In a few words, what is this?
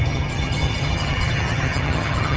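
crossing bell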